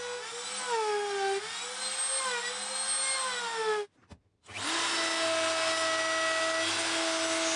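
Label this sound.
router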